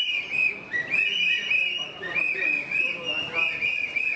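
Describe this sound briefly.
Many whistles blown over and over by a crowd of marchers: overlapping high-pitched blasts that go on without a break.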